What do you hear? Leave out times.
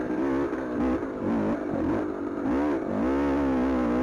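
KTM 300 TPI two-stroke enduro engine under load on a hill climb.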